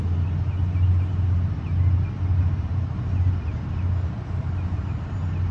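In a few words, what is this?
rumble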